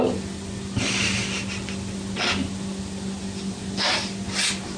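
A man eating a big sandwich with his mouth full and breathing noisily through his nose. There is a short falling vocal sound at the start, a longer breath about half a second in, and three short sharp breaths later on, over a steady low hum.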